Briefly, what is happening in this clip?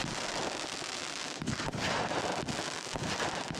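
Aerial fireworks going off in a dense, continuous barrage.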